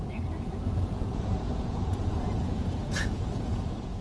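Steady low rumble of road and engine noise inside a moving car's cabin, with one short hiss about three seconds in.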